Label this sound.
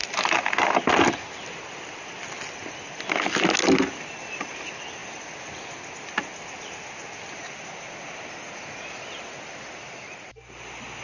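rustling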